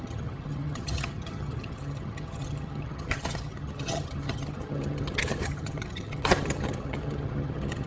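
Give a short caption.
Trading cards being handled and flipped through: scattered rustles and crinkles of card stock and packaging, with sharp clicks.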